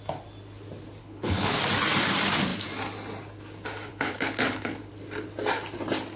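Tableware being handled: a scraping hiss lasting about a second, then a run of light knocks and clinks as a wooden tray holding a mug and a glass bowl with a metal spoon is picked up.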